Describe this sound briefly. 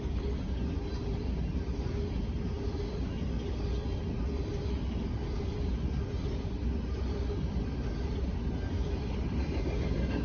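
Empty open-top coal cars of a freight train rolling past at speed, close by: a steady rumble of steel wheels on the rails with a constant hum.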